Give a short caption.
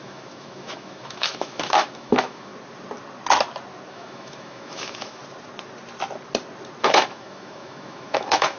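Handling noise from paper and a drawing pen on a desk.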